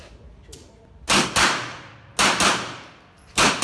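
Short carbine fired in three quick pairs of shots, the pairs about a second apart, each shot ringing off the walls of an indoor range.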